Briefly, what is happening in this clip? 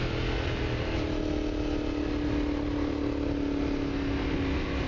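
Yamaha Tracer 7's 689 cc parallel-twin engine through an aftermarket GPR exhaust, ridden hard. The engine pitch climbs and falls over and over as the bike accelerates and backs off, dropping sharply several times.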